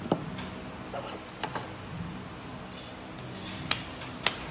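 Small bicycle headset parts (bearings and metal rings) set down one by one on a wooden table: about five short sharp clicks and taps, the two loudest near the end.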